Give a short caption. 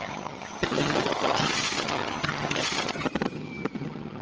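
4-inch canister shells firing and bursting in the air, one loud bang after another.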